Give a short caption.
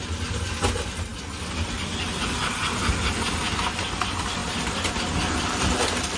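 American Flyer S gauge model passenger train running on the layout track.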